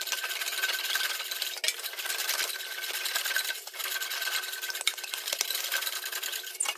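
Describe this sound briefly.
English wheel rolling a sheet-metal body panel back and forth between its upper wheel and a high-crown lower anvil, stretching the metal to raise a crown.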